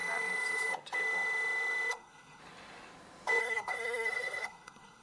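Stepper motor driving a lead screw on a home-built CNC machine, whining at a steady pitch as it moves an axis: it runs for about two seconds with a brief break, stops, then runs again for over a second and stops.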